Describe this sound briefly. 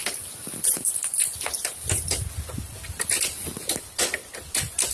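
Irregular clicks, taps and light clatter of a motorcycle's plastic covers and parts being handled and fitted back by hand, with the engine off.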